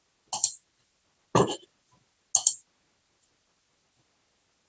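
Four short, faint clicks from a computer being worked to share a screen on a video call: three about a second apart, then a quick double click near the end, with the call's audio cut to dead silence between them.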